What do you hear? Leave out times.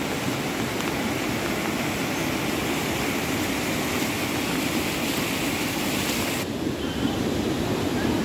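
Steady rushing of a muddy mountain river in flood, swollen by heavy rain.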